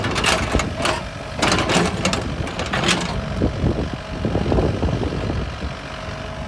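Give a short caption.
IHI mini excavator's diesel engine running under working load as it digs and piles soil, with frequent irregular knocks and clatter from the bucket and falling clods.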